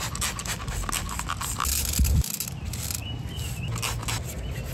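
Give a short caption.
Brush scrubbing the type-bar mechanism of a Smith Corona Silent typewriter.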